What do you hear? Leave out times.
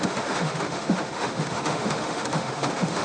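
Rain falling on a car's roof and windshield, heard from inside the car, with occasional sharper drop hits.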